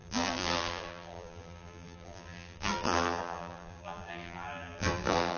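Three bow shots about two and a half seconds apart: each a sharp snap of the bowstring on release, followed about a quarter second later by a second sharp hit, the arrow striking the target, with an echo trailing off after each.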